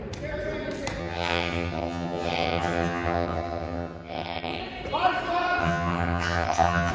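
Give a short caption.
Basketball bouncing on a hardwood gym floor, with the voices of players and spectators echoing in the hall.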